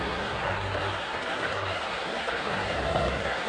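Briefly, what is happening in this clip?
Shallow freestone river running steadily over rocks and cobbles, a continuous rushing of water. Low rumbles come and go through the first two-thirds.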